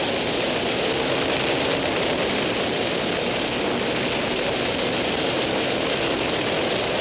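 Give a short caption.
Trail motorcycle engine running steadily, mixed with rushing wind noise on the microphone.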